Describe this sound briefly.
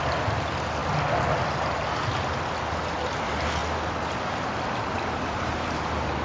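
Small creek running, a steady rush of water.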